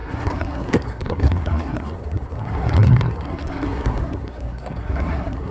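Low, uneven rumble of wind on the microphone. A sharp click comes about half a second in and a dull knock about two and a half seconds in, as gloved hands work among parts in an engine bay.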